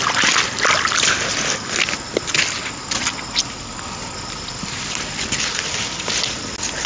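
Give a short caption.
Water sloshing and splashing.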